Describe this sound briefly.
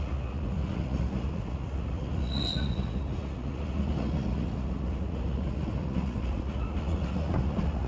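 Loaded coal hopper cars of a freight train rolling steadily past, a constant low rumble with wheel clatter.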